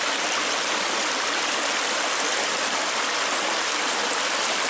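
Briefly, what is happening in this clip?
Small waterfall spilling over rocks into a pool, a steady splashing of running water.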